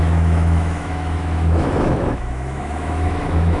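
2021 Subaru Crosstrek Sport's 2.5-litre naturally aspirated engine working hard up a soft silt hill, all-wheel drive with wheels slipping and digging in. The engine note is steady, dips a little after halfway and picks up again near the end.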